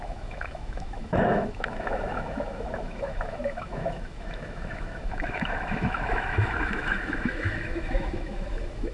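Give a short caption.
Muffled water sloshing and gurgling heard from underwater, inside a GoPro's waterproof housing, with a few sharp knocks.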